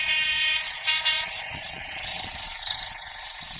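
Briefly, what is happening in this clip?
Train horn sounding in the distance.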